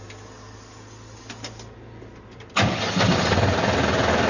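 Steyr 50 tractor's diesel engine idling quietly, then about three seconds in a loud, steady mechanical clatter starts abruptly as the PTO cardan shaft is engaged to drive a cement mixer.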